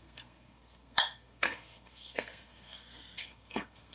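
Sharp little plastic clicks and snaps, about five of them, the first the loudest, as wire-harness connectors are pulled off a Teddy Ruxpin's circuit board by hand.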